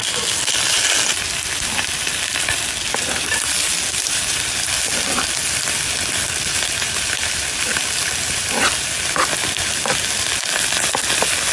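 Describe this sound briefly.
Whole trout sizzling in oil in a cast-iron skillet, a steady hiss full of small crackles.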